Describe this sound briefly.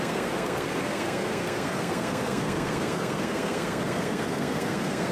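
Ocean surf breaking and washing up the beach, a steady rushing hiss with no let-up.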